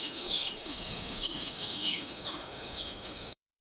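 Small birds chirping, many high chirps overlapping, which cut off abruptly near the end.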